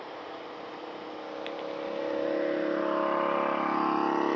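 Wind and road noise on a moving motorcycle, then a passing Harley-Davidson Forty-Eight's V-twin engine growing louder from about two seconds in as it pulls alongside, holding a steady note.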